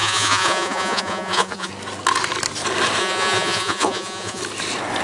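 A bag of dry refractory cement being handled, crinkling and rustling, with a couple of sharp clicks about two and four seconds in.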